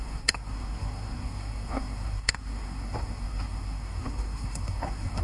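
Sparse, irregular computer keyboard keystrokes and clicks over a steady low hum, with two sharper clicks about a second and two and a half seconds in.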